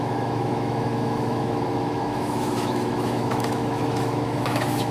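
Steady machinery hum in a large warehouse, with several constant tones. From about two and a half seconds in, light knocks, clicks and rustles as jars and cartons are handled on a pallet shelf.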